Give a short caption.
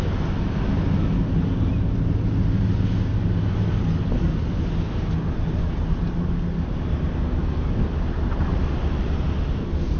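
A vehicle driving slowly over beach sand, heard from inside the cabin: steady engine and tyre rumble.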